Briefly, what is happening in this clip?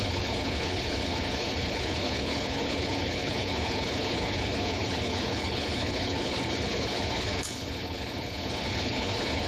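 Steady drone of an electric fan or blower running, with a constant hum tone, unchanging throughout.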